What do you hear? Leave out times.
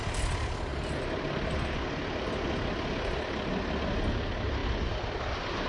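Diesel engine of a flatbed rollback truck idling steadily.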